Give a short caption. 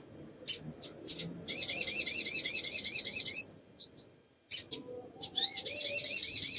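Female olive-backed sunbird calling.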